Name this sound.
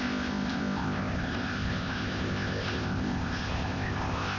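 car engine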